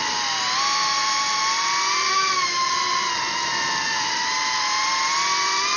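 FPV quadcopter's brushless motors and propellers whining in flight, heard from the onboard action camera. The pitch wanders up and down with the throttle and climbs near the end.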